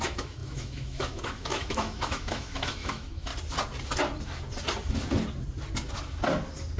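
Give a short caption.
Irregular short knocks and clicks.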